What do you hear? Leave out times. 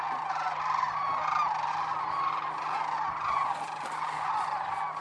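A large flock of sandhill cranes calling all at once: a dense, unbroken chorus of many overlapping calls.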